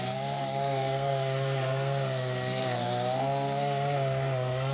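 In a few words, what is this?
brush cutter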